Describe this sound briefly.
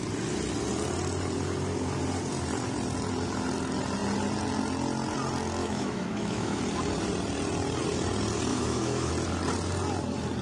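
Several small garden tractor engines running together and revving, their pitch rising and falling as the machines drive and push.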